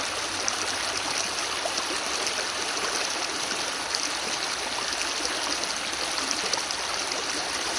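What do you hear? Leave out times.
Shallow rocky stream rushing and splashing in small rapids over stones and a fallen log, a steady, unbroken rush of water.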